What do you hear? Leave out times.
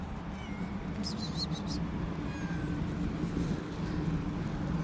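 Cats meowing faintly over a steady low hum.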